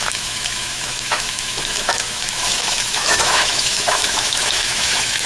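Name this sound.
stir fry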